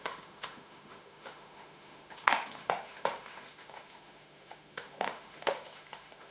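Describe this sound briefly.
A dog chewing and crunching a chicken bone in irregular bites.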